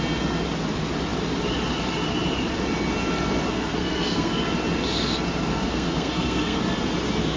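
Steady background hiss with a low hum, with a couple of faint brief sounds about halfway through.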